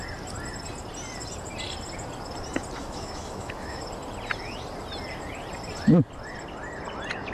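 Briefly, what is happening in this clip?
Birds chirping and insects trilling over a steady background hiss.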